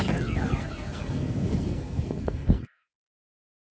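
Low rumbling background noise with a quick run of about six short falling whistles in the first second and a half. It cuts off abruptly just under three seconds in, leaving dead silence.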